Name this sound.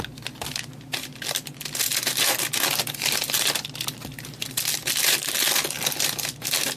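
card pack wrapper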